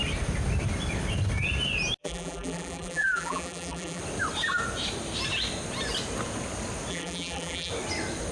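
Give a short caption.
Several birds calling: scattered short chirps and a few falling whistles, some in quick runs, over a steady high-pitched hiss.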